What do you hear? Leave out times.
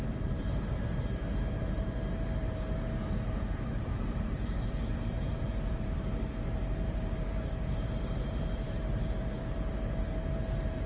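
Light aircraft in flight, its engine and propeller droning steadily inside the cabin, with a constant whine riding over the rumble.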